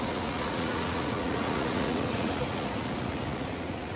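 Sea surf washing over shoreline rocks, a steady rush that swells slightly about halfway through.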